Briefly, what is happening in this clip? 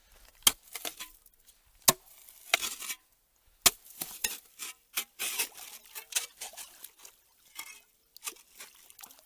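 Water splashing and sloshing irregularly.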